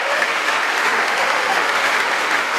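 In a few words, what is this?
applause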